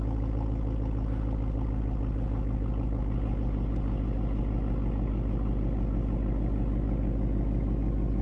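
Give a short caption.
Coyote 5.0 L V8 of a 2018 Mustang GT breathing through a Corsa Sport cat-back exhaust with X-pipe, idling steadily with a deep, even exhaust note.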